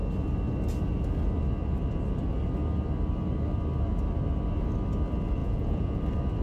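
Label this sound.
jet engine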